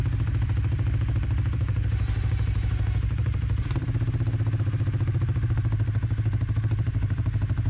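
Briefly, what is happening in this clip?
CFMOTO CForce 450L ATV's single-cylinder engine running steadily at low speed while pushing snow with its front plow blade.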